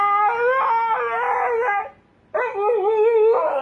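Siberian husky howling in long calls that waver up and down in pitch, breaking off briefly about two seconds in before it howls again.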